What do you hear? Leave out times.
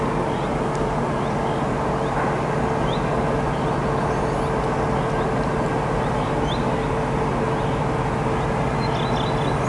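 Distant diesel train approaching, a low steady drone growing slightly louder.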